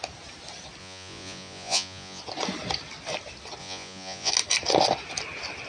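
Red fox chewing and crunching food, a run of irregular crunches and wet bites that starts about two seconds in and is loudest near the end.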